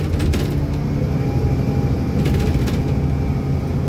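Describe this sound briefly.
Inside a bus on the move in traffic: steady low engine and road rumble, with occasional short clicks and rattles.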